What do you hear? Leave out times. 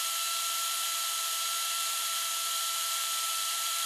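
Arbortech Mini Pro power carver running at full speed with a steady high-pitched whine, its spinning cutter plunging into a wooden board to carve rows of rounded grooves.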